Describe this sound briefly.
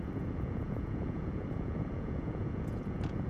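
Steady low rumble of background noise inside a car's cabin.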